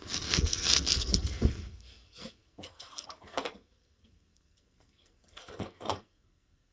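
Rustling of bedding and handling noise as a person shifts about on a bed next to the phone, busy for about two seconds, then a few short, faint rustles and taps.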